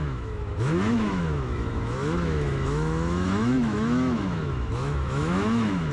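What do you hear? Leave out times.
Snowmobile engine revving up and down over and over as the sled is driven through deep powder snow.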